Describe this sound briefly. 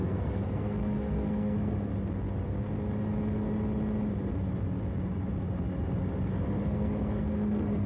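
BMW maxi scooter's engine and stock exhaust running steadily at highway cruising speed, heard from the rider's seat under a constant rush of wind. The engine note dips briefly now and then as the throttle eases.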